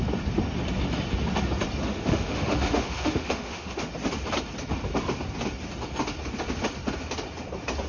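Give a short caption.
Moving passenger train heard from on board: a steady running rumble with the wheels clattering over rail joints.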